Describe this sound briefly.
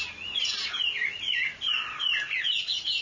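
Chinese hwamei (Garrulax canorus) singing continuously: loud, varied phrases of fast repeated whistled notes, with short pauses between runs.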